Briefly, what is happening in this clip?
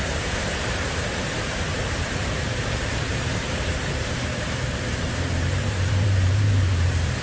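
Heavy rain falling steadily.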